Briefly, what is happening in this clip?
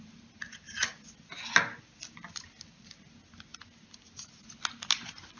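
Small plastic parts of a Kinder Surprise being handled and unwrapped: a run of sharp clicks and crinkles from the capsule pieces and the toy's plastic wrapper, over a faint steady hum.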